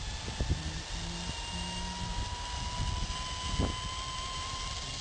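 Zip line trolley's pulleys running along the steel cable: a steady whine that slowly rises in pitch, over a strong rush of wind noise, with a few light knocks in the first second.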